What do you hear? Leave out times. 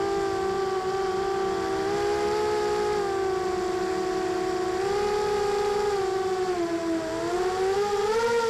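FPV quadcopter's electric motors and propellers whining, heard close from the onboard camera.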